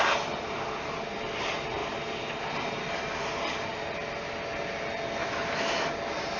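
Shop vac running, its hose drawing loose debris out of a gas grill's steel firebox, with a few brief louder surges as the nozzle is worked along; the sound cuts off suddenly near the end.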